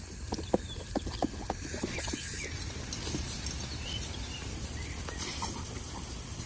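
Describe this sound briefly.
Garden hose spray hissing and splattering on dry ground while dogs lunge and bite at the stream, with many short irregular snaps and splashes and the dogs' breathing mixed in.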